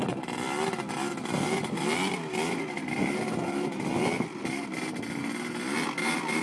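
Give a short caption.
ATV engine revving up and down over and over as the quad churns through a water-filled mud hole, its pitch rising and falling in waves.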